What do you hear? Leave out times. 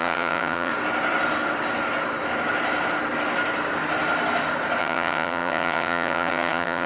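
Automatic tapping machine installation running: a steady mechanical din with a constant high whine and a fine, rapid rattle over it, unchanging throughout.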